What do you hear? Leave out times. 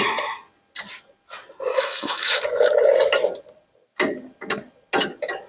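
A hand ratchet and socket working a brake caliper mounting bolt.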